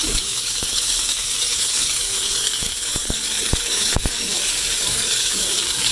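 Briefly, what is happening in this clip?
Potato tortillas frying in oil in a pan: a steady sizzle with a few sharp pops.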